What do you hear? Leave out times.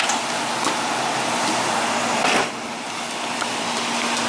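Steady outdoor hum of a parking lot.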